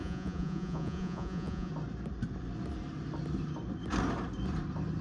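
Ford Bronco rock crawler's engine running steadily as the truck creeps over boulders. A brief rush of noise comes about four seconds in.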